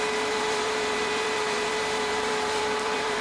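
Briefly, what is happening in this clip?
808 nm diode laser hair-removal machine humming steadily with a constant tone.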